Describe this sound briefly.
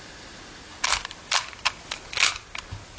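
Plastic 2x2x2 Rubik's cube being turned by hand: quick clattering clicks as its layers turn, in flurries separated by short pauses.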